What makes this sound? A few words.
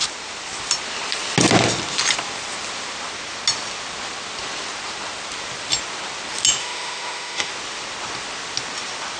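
pliers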